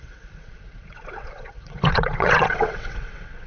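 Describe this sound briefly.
Underwater sound heard through a GoPro Hero3's waterproof housing resting on a sandy bottom in shallow water: a muffled low rumble with a faint steady hum and scattered small clicks.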